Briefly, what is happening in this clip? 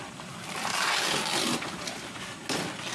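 Fresh green leaves crinkling and rustling in hands as they are folded and pushed into the open end of a bamboo tube, in irregular bursts.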